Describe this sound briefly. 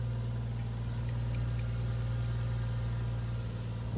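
Turbocharged Toyota 1JZ straight-six engine idling steadily.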